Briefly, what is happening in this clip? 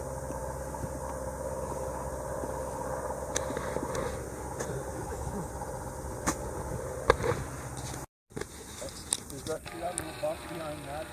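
A propeller airplane flying over, a steady engine drone with several held tones that slowly fades.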